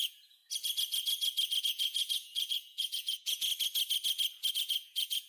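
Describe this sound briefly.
Recorded kingfisher calls.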